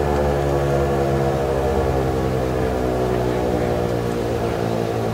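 ASC T-128 outdoor warning siren winding down at the end of its test: its tone slides slowly and steadily lower in pitch and fades.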